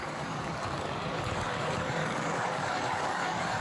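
Model electric passenger train, a New Haven locomotive with lit passenger cars, running on toy track with a steady whirring rumble of motor and wheels. It grows louder about two seconds in as the train passes close by, then eases near the end.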